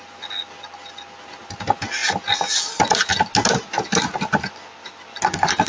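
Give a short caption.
Typing on a computer keyboard: two quick runs of keystrokes with a short pause between them.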